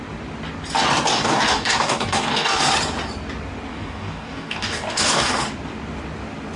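Two bursts of clattering and rustling handling noise: one about half a second in that lasts two seconds, and a shorter one about four and a half seconds in.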